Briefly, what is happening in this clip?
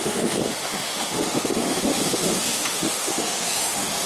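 Steady outdoor background noise of distant traffic.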